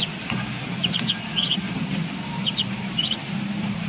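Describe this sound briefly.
Ducklings peeping: short high chirps, often two or three in quick succession, scattered throughout, over a steady low hum.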